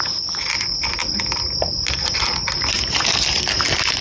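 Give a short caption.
A cat crunching dry kibble.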